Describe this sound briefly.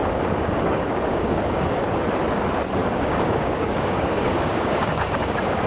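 Wind rushing over the microphone with road and engine noise from a moving vehicle.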